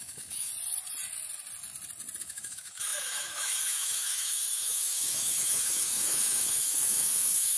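Handheld electric circular saw cutting into a wooden log. It is quieter and uneven at first, then about two and a half seconds in it gets suddenly louder and holds a steady high whine. The blade is worn out: the saw barely cuts and only makes smoke in the wood, and the disc needs replacing.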